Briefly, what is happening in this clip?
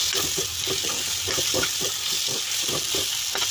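Oil sizzling steadily in a wok as chunks of meat and potato fry.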